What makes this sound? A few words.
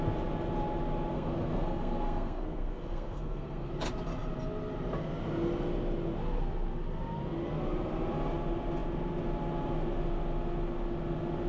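tractor engine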